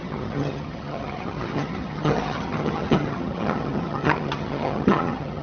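Heritage railway passenger carriage running slowly over the track, with a steady rumble and four sharp wheel knocks over the rail joints in the middle.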